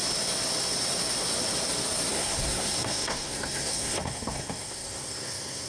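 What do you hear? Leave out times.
Compressed air hissing through a hose into a converted fiberglass water-softener tank as it is pressurized. The hiss starts suddenly and loud.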